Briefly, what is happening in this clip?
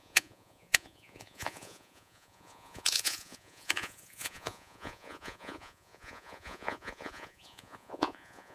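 Fiskars X7 hatchet chopping into a green sapling.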